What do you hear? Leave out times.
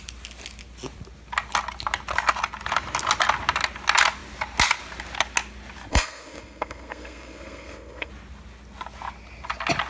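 Hard plastic toy ambulance and figure being handled: bursts of clicking and rattling.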